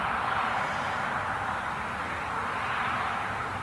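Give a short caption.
Boeing 777-200 airliner on final approach, its twin turbofan engines at low power giving a steady jet noise that grows gradually louder as it nears, rising and falling in slow swells.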